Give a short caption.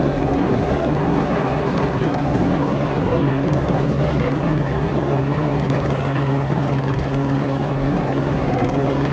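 Light helicopter hovering close by with a railway signal mast slung beneath it on a long line: a steady rotor and engine drone with a low hum.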